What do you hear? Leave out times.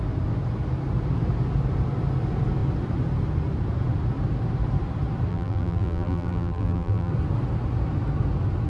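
Steady low engine and tyre noise inside the cabin of a Citroën C3 1.0 with a three-cylinder engine, cruising at highway speed of about 130 to 140 km/h.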